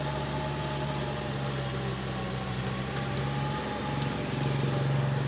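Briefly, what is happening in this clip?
Diesel engine of a four-wheel tractor running steadily as it pulls a rotary tiller through a flooded paddy, with a wavering whine over the engine hum, slowly growing fainter as the tractor moves away.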